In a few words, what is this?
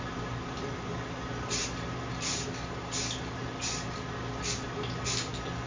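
spray paint can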